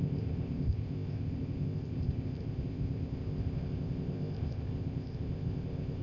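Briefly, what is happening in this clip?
ATR 72 twin-turboprop engines and propellers heard from inside the cabin while the aircraft taxis: a steady drone with a low hum.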